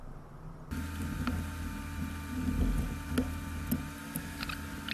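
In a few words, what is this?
phone handling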